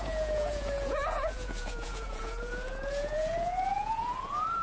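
A siren wailing slowly: its pitch falls, climbs to a peak near the end, then starts to fall again, over a steady low hum.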